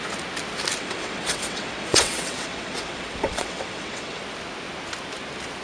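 Footsteps and light rustling in forest leaf litter as dry sticks are gathered for firewood, with scattered small knocks of wood and one sharp crack of a stick about one and a half seconds in.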